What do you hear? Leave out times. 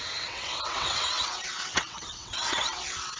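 Kyosho DBX VE 1/10 four-wheel-drive buggy running on asphalt, its brushless motor whining up and down as it accelerates and slows, with tyres scrabbling and squealing.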